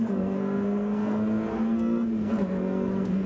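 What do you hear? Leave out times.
VW Golf Mk1 rally car's four-cylinder engine heard from inside the cabin at stage pace, revving up through the gears with quick drops at each upshift and sharp falls in pitch as the driver brakes and downshifts for corners.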